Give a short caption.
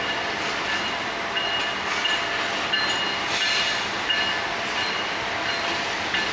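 Freight train rolling past at yard speed, wheels rumbling and clacking over the rails, with a steady high-pitched wheel squeal through the first two-thirds.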